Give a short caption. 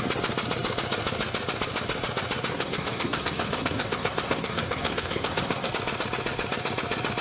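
Ford Ranger 4.0L V6 running with the number 4 spark plug out of its cylinder. The open plug hole blows out a rapid, even, loud popping on every compression stroke. It is a spark test on the misfiring cylinder, with the plug hanging on its wire and grounded to the AC compressor.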